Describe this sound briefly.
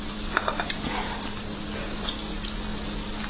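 Steady background hiss with a faint low hum, and a few faint clicks of a metal spoon against a braised beef marrow bone as it is picked up and the marrow is scooped out.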